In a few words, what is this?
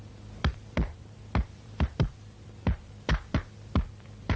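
sparring strikes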